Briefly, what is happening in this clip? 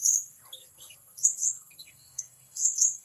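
Blue-crowned hanging parrots (serindit) calling: short, sharp, high-pitched chirps in quick clusters, repeated throughout, over a steady high insect drone.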